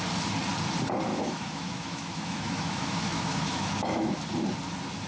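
Fish fillets frying in oil in a pan, sizzling steadily, with brief light knocks about a second in and again around four seconds in.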